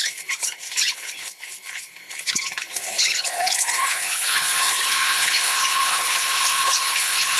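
Hands digging through a cardboard box of foam packing peanuts, the peanuts rustling and squeaking. About halfway through, a whine rises in pitch, holds steady, and cuts off suddenly near the end.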